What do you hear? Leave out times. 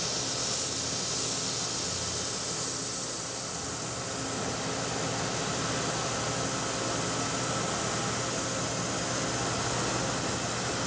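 PWR-series oil mist collector running, its fan drawing a dense water mist through the transparent drum: a steady rushing hiss over a faint motor hum, starting abruptly.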